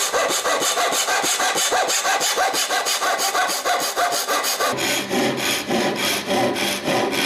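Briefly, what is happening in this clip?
Small fine-toothed hand saw cutting across a softwood block. A few short starting strokes open the kerf.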